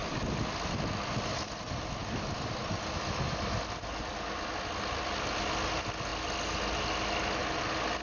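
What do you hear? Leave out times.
A John Deere 7830 tractor's six-cylinder diesel engine and a Grimme SE 170-60 twin-row potato harvester running together under load at work in the field, a steady mechanical din.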